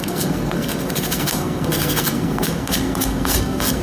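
Small 3D-printed resin model kit parts being handled: faint, irregular light clicks and ticks as the hard little pieces are picked up and touch one another and the cutting mat.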